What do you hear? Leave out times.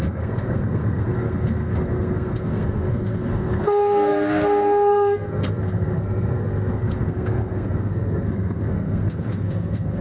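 Train running, heard from the driver's cab as a steady low drone.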